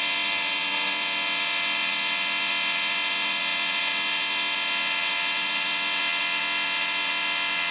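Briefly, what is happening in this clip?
AC TIG welding arc on aluminium, a steady buzz held without a break as a weld bead is run.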